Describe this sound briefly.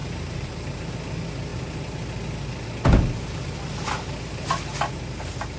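The swing-out rear door of a Toyota FJ Cruiser.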